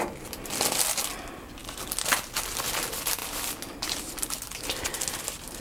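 A clear plastic sleeve and folded crepe paper crinkling and rustling as the paper is worked out of its wrapping by hand, in uneven crackles.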